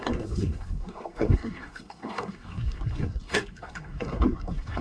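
Water sloshing and trickling irregularly, with a few light knocks, as a caught fish is held in the water alongside the boat before release.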